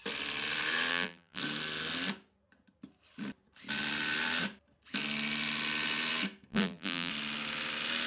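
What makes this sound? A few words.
impact driver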